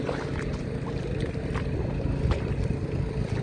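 Mini tiller's small engine running at a steady pace while it works the paddy field, with a few sharp clicks.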